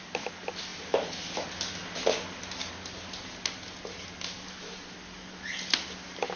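Clear plastic wrapping on boxed appliances crinkling and rustling in short, irregular crackles and clicks as it is handled, over a faint steady hum.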